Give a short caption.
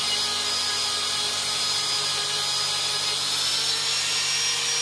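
Hand-held die grinder with a rotary burr running at a steady high whine while buffing the rubber of an inner tube around its valve.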